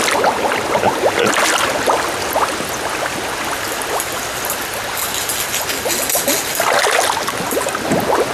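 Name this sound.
wading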